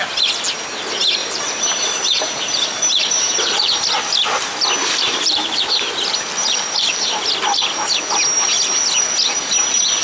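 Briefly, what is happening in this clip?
Birds chirping in a dense, rapid stream of short high calls over a steady thin high-pitched tone.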